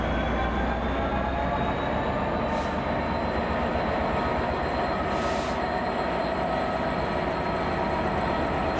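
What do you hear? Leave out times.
Class 66 diesel freight locomotive passing slowly at close range, hauling a train of steel-coil wagons.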